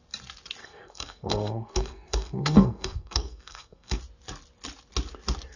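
Wire balloon whisk beating mashed potatoes in a glass bowl. The wires click and scrape against the bowl in quick, uneven strokes, about four a second, as the butter-and-olive-oil mash is whipped creamy.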